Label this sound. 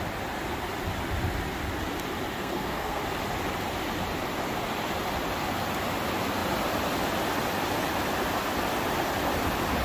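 river rapids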